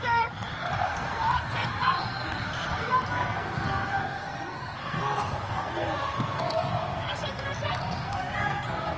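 Basketball game on a hardwood gym court: sneakers squeaking in many short chirps, the ball bouncing, and voices calling out over the play.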